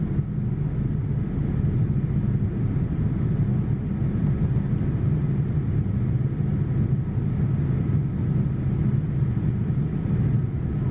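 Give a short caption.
Steady low cabin rumble of a Boeing 787-8's Rolls-Royce Trent 1000 engines and rushing airflow, heard from a window seat beside the wing as the airliner climbs out after takeoff.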